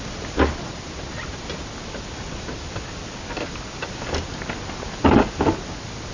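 Metal folding camp table being unfolded and its legs set: a single knock about half a second in, then a run of sharp clicks and clatters in the last few seconds, the loudest about five seconds in.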